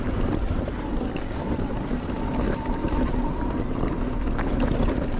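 Electric mountain bike rolling along a flat stretch of dirt trail: tyres rumbling over the ground and the bike rattling with many small knocks, with wind rumbling on the microphone.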